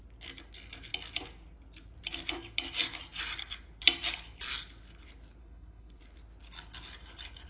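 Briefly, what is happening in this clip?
Knife and fork scraping and clinking on a ceramic plate while cutting through eggs Benedict on a toasted English muffin. The sound comes in a few short spells of rasping strokes.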